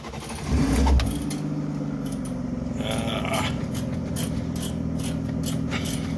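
Ford Fiesta engine starting: it cranks briefly, catches with a loud burst about half a second in, then settles into a steady idle. The start shows the immobiliser has accepted the key's repaired transponder chip with its replaced coil.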